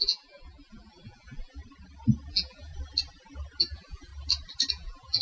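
Computer keyboard keys clicking at uneven intervals, about nine sharp clicks.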